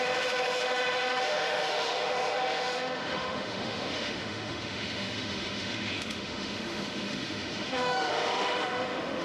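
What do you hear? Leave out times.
Freight locomotive's multi-chime air horn sounding four blasts, long, long, short, long (the standard grade-crossing signal), over the engine rumble and the steady clatter of a double-stack intermodal train's wheels passing on the rails.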